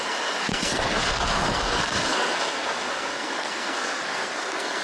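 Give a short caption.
Mountain river water rushing steadily.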